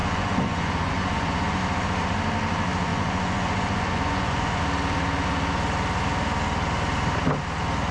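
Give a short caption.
Frontier OS27 sawmill's petrol engine running steadily at idle.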